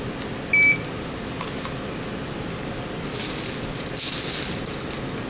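Ultrasound machine giving one short, high beep about half a second in, over steady background noise; a couple of seconds of rustling follow from about three seconds in.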